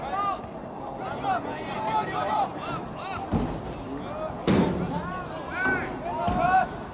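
Players shouting short calls to one another during soccer play, several voices overlapping, with a few sharp thumps, the loudest about three and a half and four and a half seconds in.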